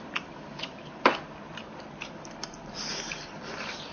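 Close-up eating sounds: chewing and biting on pieces of mutton curry eaten by hand, with scattered short clicks and one sharper click about a second in.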